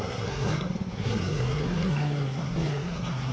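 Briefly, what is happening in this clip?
2021 Honda Rancher 420 ATV's single-cylinder four-stroke engine running steadily under load while climbing a steep trail.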